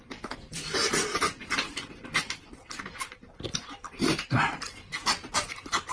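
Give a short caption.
Close mouth sounds of a man eating spicy braised meat off the bone: wet chewing, sucking and slurping with lip smacks, in irregular bursts.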